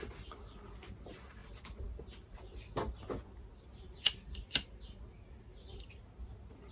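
A pocket lighter struck twice, two sharp clicks about half a second apart, lighting a small flame held to the end of a cord, with faint handling sounds of the cord just before.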